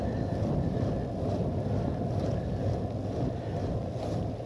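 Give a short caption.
Steady rush of wind over the microphone of a handlebar-mounted camera on a cyclocross bike ridden at speed, with tyre noise on wet tarmac.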